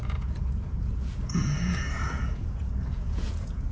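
Dashboard plastic creaking for about a second, roughly one and a half seconds in, as the dash speaker's wiring connector is worked loose by hand, over a low steady rumble.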